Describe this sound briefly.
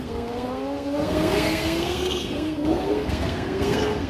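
Motorcycle engine revving hard, its pitch rising and falling, with tyre squeal as the bike drifts.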